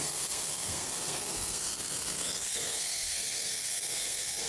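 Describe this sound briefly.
Glassworking hand torch hissing steadily as its flame heats the borosilicate glass around a broken bong joint being repaired.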